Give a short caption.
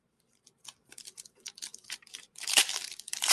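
Foil trading-card pack wrapper handled and torn open. A few light scattered rustles and clicks come first.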